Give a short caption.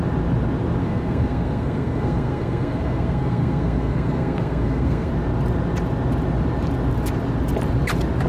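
Steady low outdoor rumble with no words, of the kind heard from traffic and machinery around an open rooftop parking deck.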